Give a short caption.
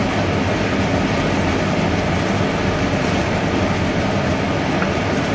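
Steady low drone of a kitchen range hood fan and a lit gas burner, with a few faint taps of a wooden spatula stirring food in a pan.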